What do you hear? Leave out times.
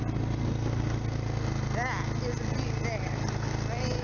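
A 2012 Polaris Sportsman 500 ATV's single-cylinder four-stroke engine running steadily under way.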